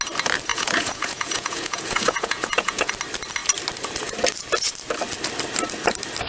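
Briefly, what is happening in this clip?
Light, irregular clicking and scraping of small metal screws being turned out of the MAP sensor's bracket, with a work glove rubbing against the engine parts.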